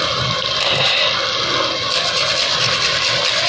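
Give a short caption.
Garlic cloves being grated on a metal hand grater.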